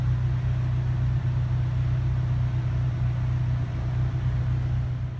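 2013 Morgan Plus 4's Ford four-cylinder engine idling steadily with a low, even hum. The sound cuts off sharply near the end.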